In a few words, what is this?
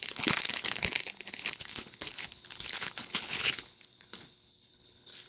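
plastic bag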